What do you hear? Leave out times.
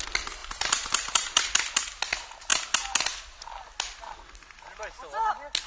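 Paintball markers firing across the field: a string of sharp pops, some in quick runs of several shots.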